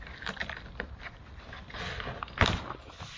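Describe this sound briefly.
Large cardboard boxes being handled and shifted in a pickup truck's load bed: irregular knocks and thuds with short scraping and rustling of cardboard.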